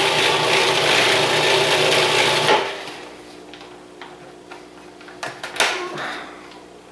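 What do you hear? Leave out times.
A few clinks and knocks as the oil bottle and food processor are handled.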